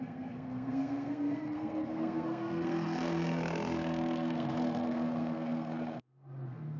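Stock car race engine at low speed, its note slowly rising as it picks up pace. About six seconds in it cuts off suddenly, and a lower, steady engine note follows as a car rolls along at low revs.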